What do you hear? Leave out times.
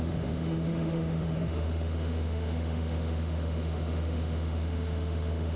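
Cessna 152's four-cylinder Lycoming O-235 engine and propeller running steadily in cruise, heard inside the cabin.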